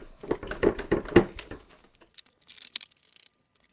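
Wooden chair parts knocking and rubbing as a stuck, loosened joint of an old chair is worked by hand, for about two seconds, then only a few faint clicks. A sudden rapid clatter starts right at the end.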